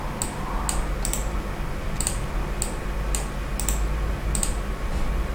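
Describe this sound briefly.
Computer mouse clicking: about a dozen sharp clicks at uneven intervals, a couple of them in quick pairs, as menu items and curves are picked in CAD software.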